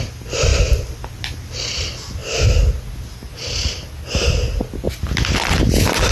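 Clear plastic underwear packaging crinkling as it is handled, starting about five and a half seconds in and going on as a dense run of crackles. Before that, soft puffs of breath close to the microphone, about one every second.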